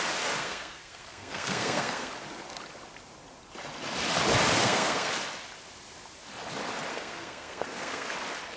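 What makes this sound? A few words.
waves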